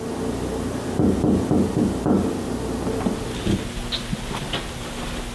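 Knocking on a panelled door: four quick raps about a second in, followed by soft footsteps approaching, over a steady low hum.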